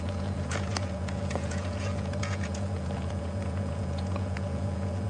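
Vehicle engine idling with a steady low hum, with scattered faint clicks and crackles over it.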